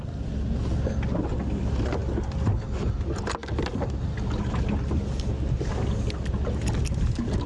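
Wind rumbling on the microphone, with scattered knocks and clicks as a fish is handled with pliers on a small boat's deck.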